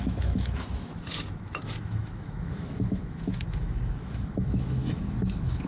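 Rustling of leafy herb sprigs being picked and handled, with a burst of rustle early on and another about a second in, then scattered small clicks and taps, over a steady low hum.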